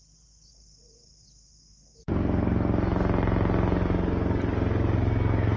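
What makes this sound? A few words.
helicopter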